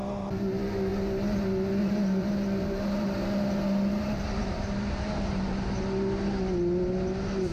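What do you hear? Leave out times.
Can-Am Maverick X3 Turbo's turbocharged three-cylinder engine at full throttle in an uphill drag race on sand.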